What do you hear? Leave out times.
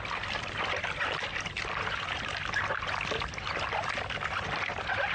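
Hands swishing and rubbing peeled bamboo shoots in a plastic basin of salted water: continuous sloshing and splashing with many small splashes and knocks of the shoots against each other.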